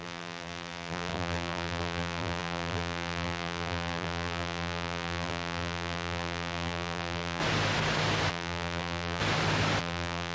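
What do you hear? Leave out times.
Steady hiss with a low electrical hum and a few scattered clicks: the noise floor of an old film soundtrack under silent title cards.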